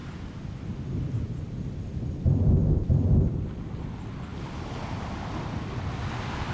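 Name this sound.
volcano eruption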